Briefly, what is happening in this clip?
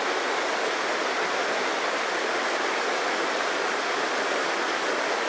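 Shallow mountain river running over rocks: a steady, unbroken rush of water.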